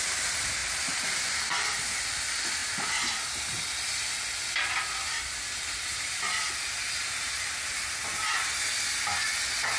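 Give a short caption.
Cubed New York strip steak sizzling in butter and soy sauce on a Blackstone flat-top griddle, a steady frying hiss.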